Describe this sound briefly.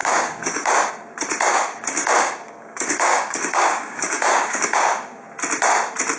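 Pneumatically driven clapping machine with two large soft artificial hands clapping repeatedly in an even rhythm.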